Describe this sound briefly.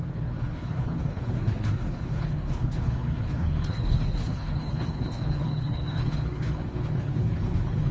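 Steady low machinery drone in the operator's cab of a mining cable power shovel as it swings its dipper out over a haul truck and back.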